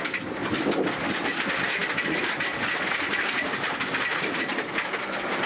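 Suzuki Ignis Sport rally car's 1.5-litre engine running hard, heard inside the stripped cabin at speed on gravel, with steady tyre and gravel noise and many small clicks of stones against the car.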